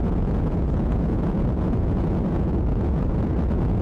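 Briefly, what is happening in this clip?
Jet airliner cabin noise during the takeoff roll: the engines at takeoff power and the rush of the runway run, a loud, steady, deep rumble.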